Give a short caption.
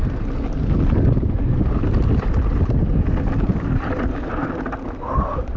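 A 2016 Giant Reign mountain bike ridden fast down a rocky dirt trail. Wind buffets the microphone over the steady rumble and rattle of tyres and frame on loose stones.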